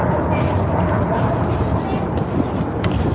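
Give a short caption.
Footsteps of someone walking on a paved path, over steady outdoor city background noise with faint distant voices.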